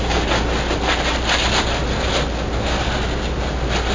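Soft, irregular rustling of disposable gloves being pulled onto the hands, over a low steady hum.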